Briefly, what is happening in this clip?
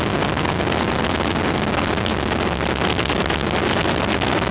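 Open-wheel sprint-style race car's engine running hard at racing speed, heard from the onboard camera over a steady rush of wind and track noise.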